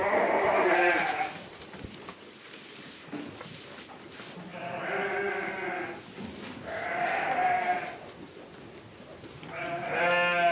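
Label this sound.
sheep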